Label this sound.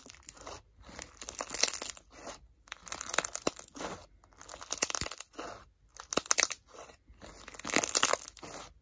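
slime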